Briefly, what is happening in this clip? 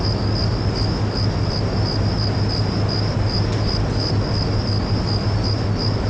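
Crickets chirping in a steady, pulsing high trill, over a low steady hum.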